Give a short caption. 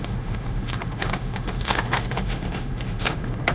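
Paper envelope being opened and the folded letter inside pulled out and handled.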